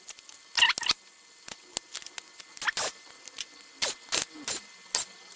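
Irregular sharp clicks and light taps of a screwdriver and small parts against a laptop's plastic chassis and motherboard while it is being taken apart, about a dozen in all.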